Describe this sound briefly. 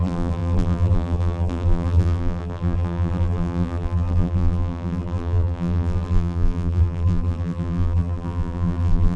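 Steady car cabin noise while driving: engine and tyre rumble on the road.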